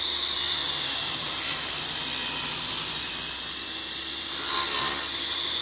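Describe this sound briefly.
Bench table saw running with a steady high whine while a wooden panelling board is ripped into a thin strip.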